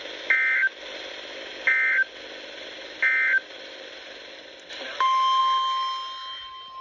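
NOAA Weather Radio end-of-message signal from a Midland weather radio's speaker: three short buzzy data bursts about 1.4 seconds apart over radio hiss, closing a flood warning. About four and a half seconds in, a steady high alert tone begins, and a couple of sharp knocks come near the end.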